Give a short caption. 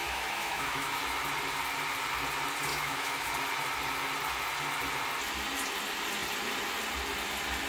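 Shower water running steadily onto a tiled floor, a constant spray hiss.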